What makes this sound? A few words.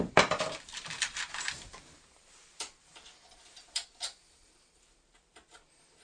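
cordless drill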